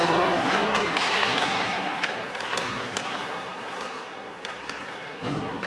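Ice hockey play in an arena: skates scraping the ice and sticks clicking and clacking on the puck and ice, with a dull thud about five and a half seconds in.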